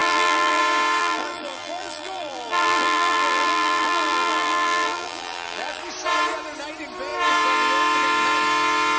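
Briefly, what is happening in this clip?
Ottawa Senators' arena goal horn.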